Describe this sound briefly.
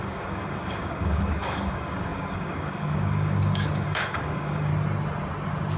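Steady hiss of a gas burner heating a stainless steel pan with oil in it, with a few light metallic clinks.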